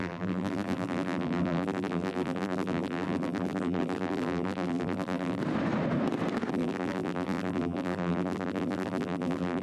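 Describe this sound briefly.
Display fireworks bursting overhead in a dense, continuous barrage of crackles and bangs, with no let-up in loudness.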